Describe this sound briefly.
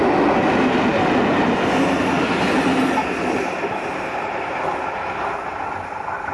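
An ALCO diesel locomotive leading an EMD WDG-4 diesel locomotive running past.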